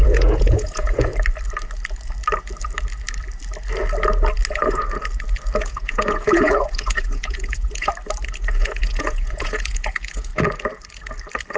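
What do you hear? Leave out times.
Muffled underwater sound while a diver swims over a coral reef: gurgling water movement and a scatter of small clicks.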